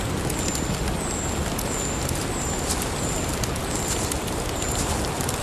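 Forest ambience from the show's soundtrack: a steady soft rustling hiss with a short, high chirp repeating about every two-thirds of a second, cutting off suddenly near the end.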